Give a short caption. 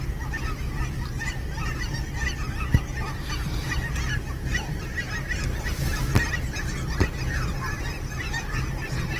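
A large flock of Canada geese calling, with many faint, overlapping honks throughout.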